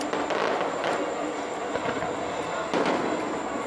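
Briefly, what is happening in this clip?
Fireworks bursting in the EPCOT night show.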